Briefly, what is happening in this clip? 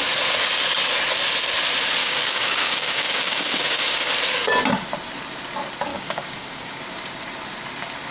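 Catfish pieces sizzling as they fry in oil in a pot, stirred with chopsticks.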